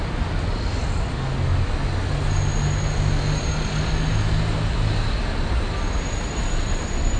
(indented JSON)
{
  "title": "Sec., Beiyi Rd., Xindian Dist., New Taipei City - traffic sound",
  "date": "2015-07-25 17:55:00",
  "description": "The above is an elevated rapid road, traffic sound",
  "latitude": "24.96",
  "longitude": "121.54",
  "altitude": "27",
  "timezone": "Asia/Taipei"
}